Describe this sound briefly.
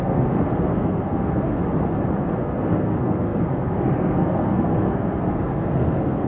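Steady cabin noise inside a Boeing 737 in flight: the even rush of airflow and the hum of the jet engines, deep and unchanging.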